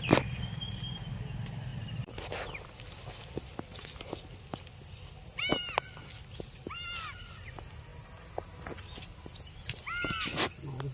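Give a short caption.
Crows cawing.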